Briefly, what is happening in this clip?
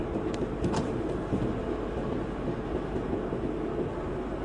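Steady road and engine noise heard from inside a moving car's cabin, with a faint even hum and a few small ticks.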